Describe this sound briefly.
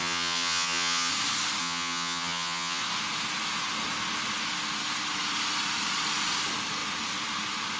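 Large diesel farm tractor engines running steadily as tractors work in deep mud, the engine note dipping slightly now and then. A broad hiss swells and fades over the drone.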